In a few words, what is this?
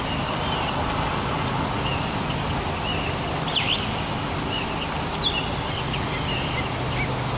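woodpecker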